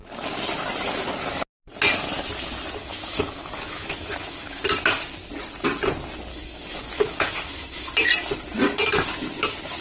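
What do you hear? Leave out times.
A spatula stirring a steaming steel pot of curry, with sharp, irregular knocks and scrapes against the steel sides over a steady hiss from the simmering pot.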